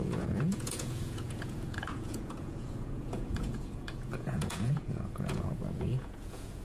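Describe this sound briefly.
Light clicks and taps of a screwdriver and plastic parts being handled inside an opened ink-tank printer's gear and motor assembly, with voices talking in the background.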